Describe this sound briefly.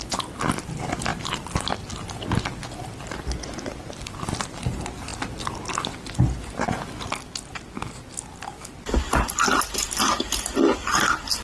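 Close-up crunching and chewing of chalk: pieces bitten off and chewed.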